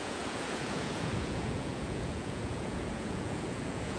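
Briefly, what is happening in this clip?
Sea waves breaking and washing up on the beach.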